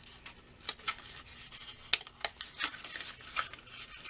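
Small kraft cardboard box being handled and its flaps tucked shut by hand: light rustling with several sharp clicks and taps of the card.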